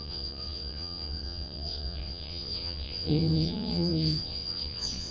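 Steady high-pitched insect buzz. About three seconds in, a short hummed voice rises and falls for about a second.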